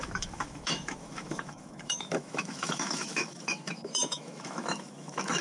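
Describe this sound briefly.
Empty glass bottles clinking and knocking together as they are handled and dropped into a plastic bin.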